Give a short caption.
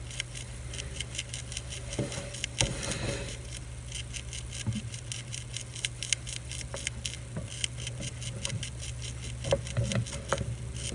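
Monarch caterpillar chewing the edge of a milkweed leaf.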